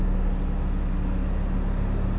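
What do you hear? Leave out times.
Bobcat skid steer's diesel engine running steadily, heard from the operator's cab.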